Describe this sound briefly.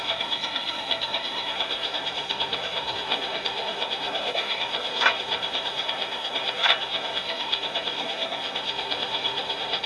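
Loksound DCC sound decoder in an OO gauge Class 308 EMU model playing the unit's standing sound through the model's small speaker.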